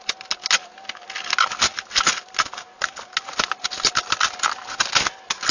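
Utility knife cutting open a strapped cardboard box: a fast, uneven run of clicks and scrapes as the blade slices through the packing tape and cardboard.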